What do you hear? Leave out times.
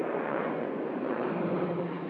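Airbus A400M's four TP400 turboprop engines and eight-bladed propellers droning loudly as the aircraft passes low overhead.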